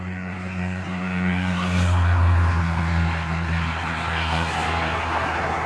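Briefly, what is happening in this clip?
A semi-truck with a box trailer approaching and passing on the highway.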